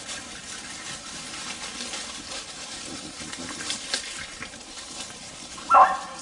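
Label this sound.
dog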